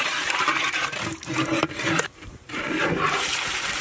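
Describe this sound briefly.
Water pouring from a metal vessel into a large aluminium cooking pot of hot fried masala paste, splashing as a ladle stirs it into a curry gravy.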